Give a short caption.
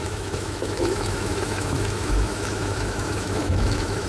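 Sliced red onions sizzling as they fry in hot oil in a wok-style pan, stirred with a spatula.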